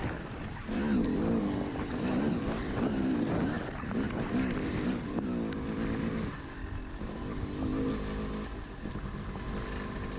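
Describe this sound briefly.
Yamaha YZ250 two-stroke dirt bike engine running under way, its pitch rising and falling as the throttle opens and closes, with steady rushing noise, heard from a camera on the moving bike.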